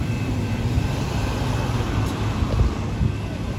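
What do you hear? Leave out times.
Road traffic with vehicle engines running and one accelerating, its pitch rising, over the first part.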